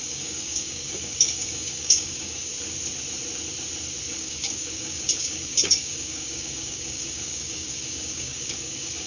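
Light clinks and taps against an aluminium pressure cooker as leaf-wrapped rolls are packed into it by hand: a few short sharp knocks over a steady background hiss.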